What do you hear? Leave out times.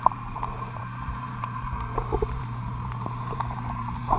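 Muffled underwater sound picked up by a submerged camera.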